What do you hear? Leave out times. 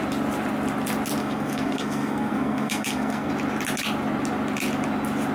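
Plastic candy wrapper crinkling as an individually wrapped orange chewy candy is taken from its bag and unwrapped by hand.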